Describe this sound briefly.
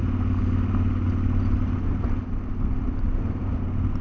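Yamaha Ténéré 700 motorcycle's parallel-twin engine running at a steady, low speed as the bike rides along, with no revving.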